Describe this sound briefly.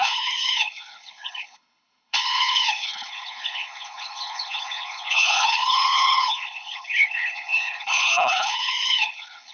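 Parrot calls.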